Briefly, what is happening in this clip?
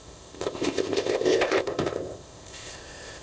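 Handling noise from hand tools and plastic dryer-vent parts: a few sharp clicks and light clatter.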